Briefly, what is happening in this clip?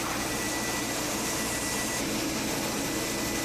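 Table-mounted belt sander with an upright abrasive belt running steadily, with a thin steady whine in its motor noise. The edge of a wooden joint piece is sanded straight against the belt, and the scratchy hiss swells and eases a few times as the piece is worked.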